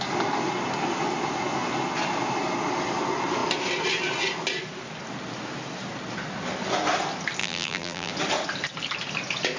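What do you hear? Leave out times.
Diced corn and carrot stir-frying in a hot steel wok: the oil sizzles steadily while a metal spatula scrapes and clacks against the wok.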